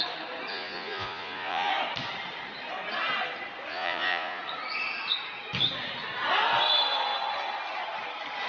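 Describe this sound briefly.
A volleyball being struck several times during a rally in a large, echoing sports hall, over a continuous babble of spectators' voices.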